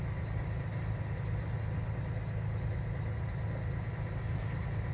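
Truck engine and tyre noise heard from inside the cab while cruising on the highway: a steady low drone with a faint steady whine above it.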